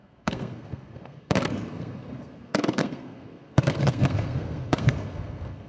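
Aerial firework shells bursting: a series of sharp booming reports, some in quick pairs and a tight cluster a little past the middle, each trailing off in a rumbling echo.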